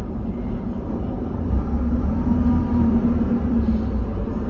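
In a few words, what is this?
forklift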